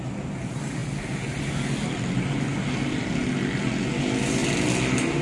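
Distant motorcycles with loud modified exhausts running along the road below, a steady engine drone with a revving note that rises and falls about halfway through. Two short ticks near the end.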